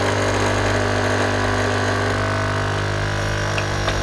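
Philips pod coffee machine's pump starting abruptly and running with a steady hum as it brews.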